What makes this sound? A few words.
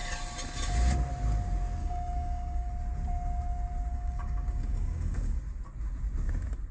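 car engine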